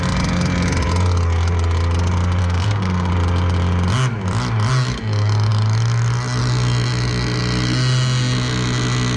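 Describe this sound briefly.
Warehouse Hobbies Enforcer RC speed boat's engine running steadily at low throttle, heard close up on board.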